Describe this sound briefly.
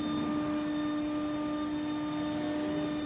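Automatic tool-change CNC wood router running, its spindle giving a steady whine over a constant noisy hum as it machines a wood panel.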